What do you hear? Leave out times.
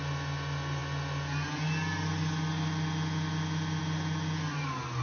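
Spindle of a Fadal VMC-4020HT CNC vertical machining center running at a steady speed with a steady motor whine.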